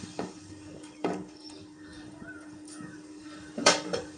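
A metal ladle stirring and scraping in a non-stick pan of simmering vermicelli and sago, with a couple of light strokes and then one louder knock of metal on the pan about four seconds in. A faint steady hum underneath.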